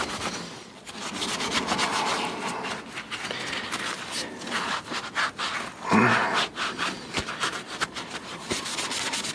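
A cloth rag rubbing hard over the steel of an old Stanley chisel in quick back-and-forth strokes, wiping off dried metal polish.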